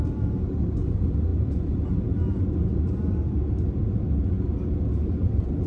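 Steady low rumble of road and engine noise inside a car's cabin while driving at highway speed.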